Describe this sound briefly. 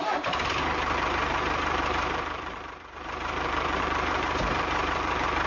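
Engine-like running sound of a toy model tractor.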